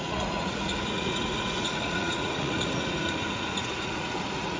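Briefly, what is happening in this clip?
Radio-controlled scale trucks running: a steady drone with a thin, high, steady whine, and a few light clicks and knocks.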